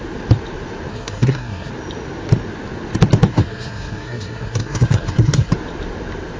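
A pen writing on paper on a hard desk: scattered light taps and knocks, with two quick runs of taps about three and five seconds in, over a steady background hum.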